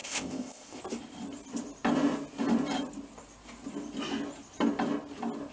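Hand work on an engine: metal parts and tools knocking, scraping and clattering in irregular bursts, the longest about two seconds in.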